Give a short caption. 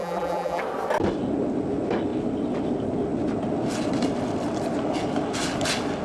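Sugar syrup in a stainless steel pot on the stove.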